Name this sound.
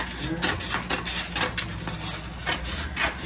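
scissors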